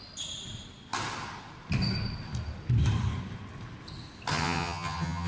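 Badminton rally: several sharp racket hits on the shuttlecock mixed with players' footsteps thudding on the court floor, the heaviest thud a little past halfway, and a few short high squeaks.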